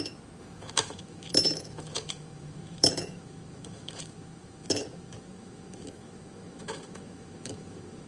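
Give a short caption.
Chopsticks and sugared candied orange peel strips clinking against a small glass jar as the peels are dropped in. About eight sharp, irregular clinks, each with a brief ring.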